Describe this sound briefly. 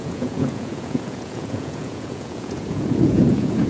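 Steady heavy rain during a thunderstorm, with three rolls of thunder.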